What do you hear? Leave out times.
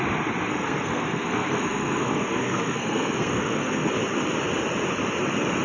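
Muddy floodwater pouring over a dam spillway, a steady rushing noise.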